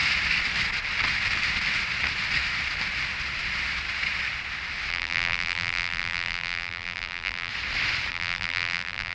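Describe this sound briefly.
Wind rushing over the microphone and road noise from a Yamaha FJR1300 motorcycle on the move on a wet road, with the inline-four engine as a steady low drone underneath.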